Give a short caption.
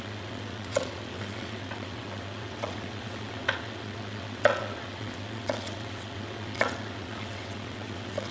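Chef's knife cutting red bell pepper into big pieces on a plastic cutting board.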